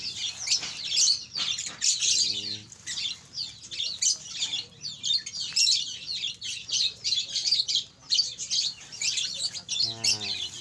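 A flock of caged lovebirds chirping and screeching continuously, a dense chatter of shrill, rapid calls.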